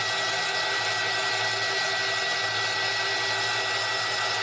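Handheld craft heat gun blowing hot air steadily to dry freshly applied paint, a continuous rush of air with a thin high whine over a low motor hum.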